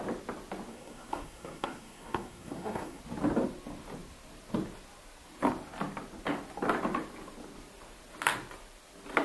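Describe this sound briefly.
Cardboard toy box and clear plastic packaging tray handled and opened by hand.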